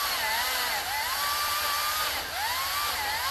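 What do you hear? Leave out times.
Battery-powered chainsaw cutting through a thick log. The electric motor's whine keeps rising and sagging as the chain bites and bogs in the wood.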